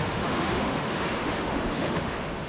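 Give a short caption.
Surf breaking and water rushing along a fishing kayak as it is paddled in through the waves, with paddle splashes and wind on the microphone.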